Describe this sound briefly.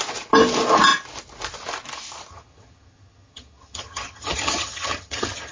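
Packaging being handled off-camera, crinkling and rustling in two spells with a quiet gap between them.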